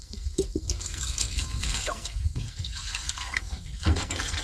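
Water splashing and dripping, with irregular small clicks and a light hiss.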